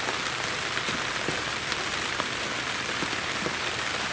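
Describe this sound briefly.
Heavy rain falling on the fabric roof and walls of a hunting ground blind, heard from inside as a steady hiss of drops with small ticks.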